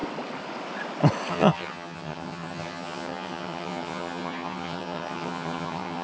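Shallow river running steadily over stones. About a second in, two brief loud swishes about half a second apart cut through the water sound.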